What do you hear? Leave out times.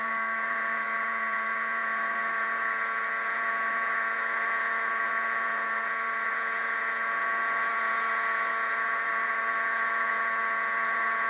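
A small motor running at a constant speed: an even, unchanging hum with a stack of overtones that holds its pitch throughout.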